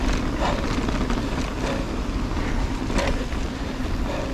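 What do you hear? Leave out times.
Mountain bike rolling along a gravel road: steady tyre rumble and wind on the camera microphone, with scattered clicks and rattles from the bike.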